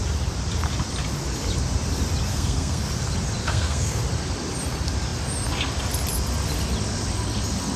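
Outdoor ambience while walking across grass: a low steady rumble, soft footsteps and a few faint, scattered chirps.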